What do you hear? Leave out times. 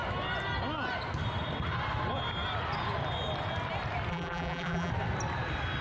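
Volleyball court sounds: many voices shouting and calling out during and just after a rally, sneakers squeaking on the court floor, and a few sharp thumps of the ball or of feet landing.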